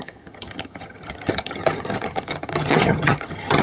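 Perforated cardboard advent calendar door being picked and torn open by hand: a run of irregular crackles and clicks, with the loudest snaps about three seconds in and near the end.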